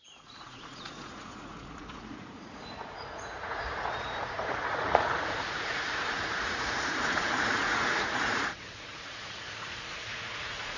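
Car driving toward the listener along a dirt track, its engine and tyre noise growing louder and then cutting off abruptly about eight and a half seconds in, with a few bird chirps. A quieter, steady outdoor background with birds follows.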